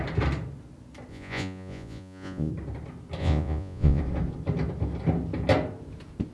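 Irregular knocks, clicks and rustling as the power cord and metal back panel of an electric dryer are handled while the cord is being disconnected.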